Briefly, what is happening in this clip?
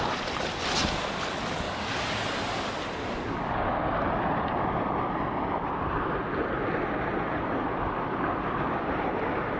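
Water rushing and splashing around a tube sliding down an open fibreglass water-slide flume, with wind on the microphone.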